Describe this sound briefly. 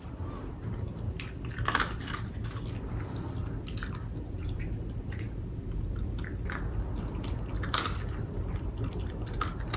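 A dog crunching pieces of dry kibble picked up off the floor, in faint irregular crunches.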